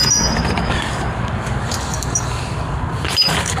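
A few light metallic clinks from small shock-mount hardware, steel washers and a nut, being handled, over a low steady background hiss. The clinks are sparse at first and bunch together near the end.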